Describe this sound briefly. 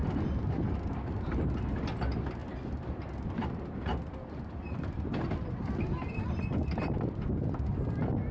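Narrow-gauge steam train running, heard from an open carriage behind a Decauville 0-4-0 locomotive: a steady rumble of wheels on track with clicks from the rail joints.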